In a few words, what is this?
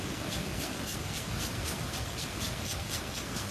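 pencil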